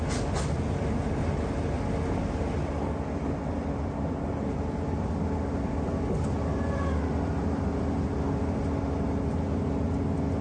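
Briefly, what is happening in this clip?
Interior sound of a Scania N280UD double-decker bus on the move: its Scania DC09 five-cylinder diesel drones steadily at an even speed over tyre and road noise.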